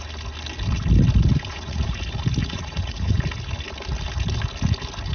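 Thin stream of water running from the metal spout of a stone spring fountain and splashing into its stone basin, a steady trickling hiss with some low thumps underneath.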